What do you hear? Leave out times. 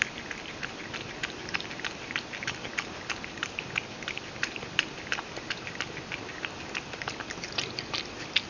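Ragdoll cat lapping milk from a stainless steel bowl.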